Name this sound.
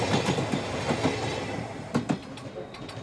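steam locomotive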